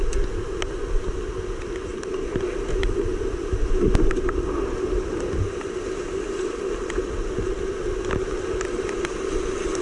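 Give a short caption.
Whitewater rapids of a high-running creek rushing steadily, with water splashing around a kayak as it is paddled downstream.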